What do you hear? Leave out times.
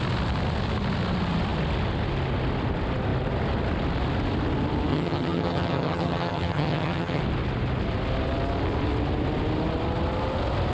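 Onboard sound of a Formula Delta single-seater racing car at speed: a loud, steady rush of engine and wind noise.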